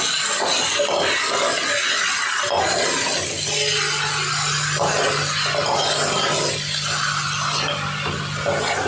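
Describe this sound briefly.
Metal ladle stirring and scraping chicken pieces in an aluminium pot, with frequent clinks against the pot and a steady sizzle from the meat frying in masala.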